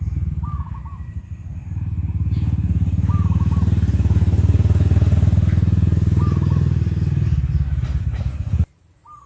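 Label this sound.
bird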